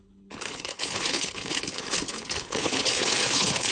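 Plastic food packets crinkling as they are handled and pushed into a wire rack, starting about half a second in.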